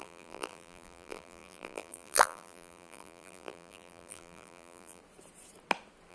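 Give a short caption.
Slate pencils snapping and crunching: irregular sharp cracks and clicks, a few of them much louder than the rest.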